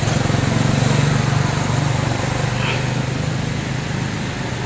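Road traffic: a passing vehicle's engine as a steady low drone that slowly fades.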